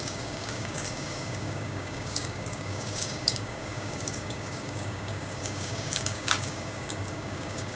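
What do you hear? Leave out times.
A metal spoon scooping the flesh out of a halved orange.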